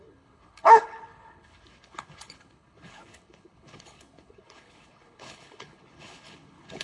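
A dog barks once, loud and short, about a second in, among scattered soft thumps and rustles as it leaps on and off a small trampoline.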